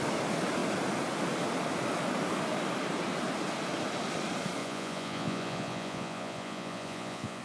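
Ocean surf washing up the beach: a steady wash of noise that slowly fades.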